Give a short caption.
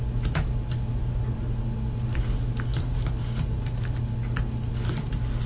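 Typing on a computer keyboard: irregular runs of keystrokes with short pauses, a couple of strikes standing out louder, over a faint steady hum.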